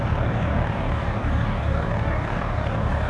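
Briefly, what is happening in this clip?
Steady drone of a wheat thresher driven by a Fiat 480 tractor's three-cylinder diesel engine, running at a constant speed under load.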